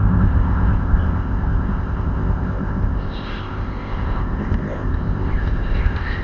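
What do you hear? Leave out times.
Steady drone of engine and tyre noise inside a car moving at highway speed, picked up by a dashcam.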